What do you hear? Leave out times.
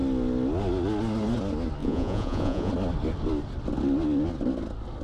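Enduro dirt bike engine under way on a trail, repeatedly revving up and easing off as the throttle is worked.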